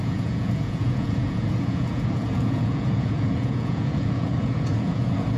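Steady low rumbling noise without clear tones or rhythm.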